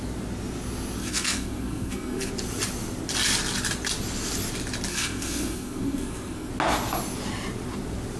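Metal spoons clinking and scraping against a mixing bowl and muffin tin as cake batter is scooped into paper cupcake liners. The clinks come scattered, with one sharp clink about six and a half seconds in, over a steady low room hum.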